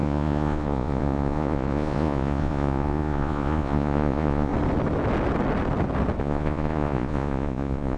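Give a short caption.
Bajaj Pulsar NS400Z's single-cylinder engine pulling hard at speed, its pitch climbing and falling back several times as the rider works the throttle and gears, under heavy wind rushing on the microphone.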